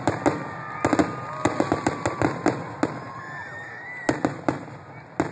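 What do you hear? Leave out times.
Grand finale of an aerial fireworks display.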